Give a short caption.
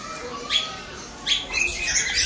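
A flock of African lovebirds, masked and Fischer's, chirping and squawking: short, sharp calls several times over.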